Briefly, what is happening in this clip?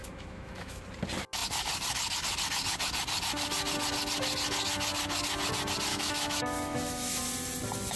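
Raw potato being grated on a hand grater.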